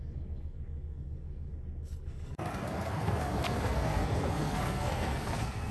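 Steady low wind rumble on the microphone. About two and a half seconds in, a cut brings a louder rushing noise with a few sharp clicks as a Ford Bronco drives by on wet pavement.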